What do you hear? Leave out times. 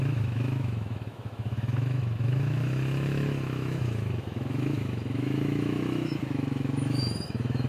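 Small motorcycle's engine running as it rides slowly down a steep track of loose rock.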